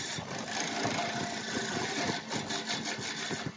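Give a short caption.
Wood lathe running with a turning tool cutting into a spinning wooden blank: a continuous rough, scraping cut over the steady hum of the lathe.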